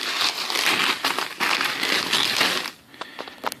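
A clear plastic bag holding dehydrated beans being handled: the plastic crinkles and the dry beans shift and rustle inside, with many small clicks. It goes quiet about three seconds in, and there is one more click just before the end.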